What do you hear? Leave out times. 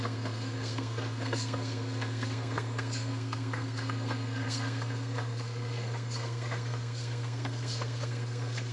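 Miniature train's engine running with a steady low drone.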